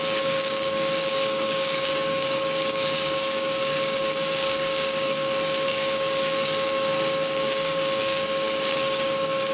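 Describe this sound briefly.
Stick-welding arc of an ESAB OK 48.00 7018 2.5 mm electrode burning steadily on an open root pass: a continuous even hiss and crackle, with a steady hum underneath.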